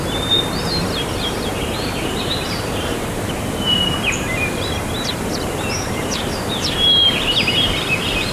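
Birds chirping in short, scattered calls over a steady outdoor background hiss.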